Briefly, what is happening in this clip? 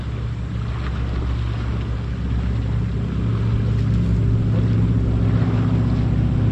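An engine running with a steady hum that grows steadily louder.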